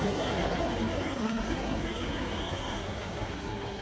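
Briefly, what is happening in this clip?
Class 66 diesel-electric locomotives (EMD two-stroke V12 engines) hauling a railhead treatment train of tank wagons past: the leading locomotive's engine drone.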